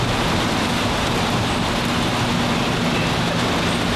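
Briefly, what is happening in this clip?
Steady background hiss and rumble with no distinct events.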